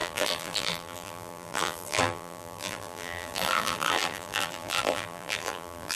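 Irregular clicks and light clatter of plastic cable plugs being pulled from a PC motherboard's sockets and the board being handled inside its metal case.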